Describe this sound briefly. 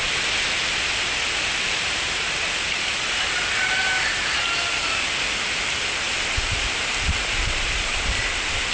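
Steady rushing outdoor hiss.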